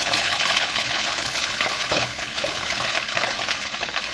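Chicken wings sizzling in a hot wok while being stir-fried, with the light scrape and knock of a spatula against the pan.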